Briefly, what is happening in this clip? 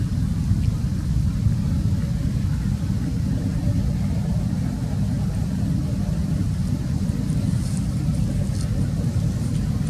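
Wind buffeting an outdoor microphone, a steady low rumble.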